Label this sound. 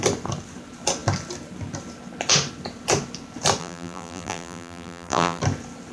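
slime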